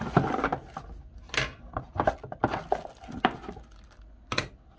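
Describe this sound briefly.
Thin packing wrap crinkling and rustling as it is pulled off the parts.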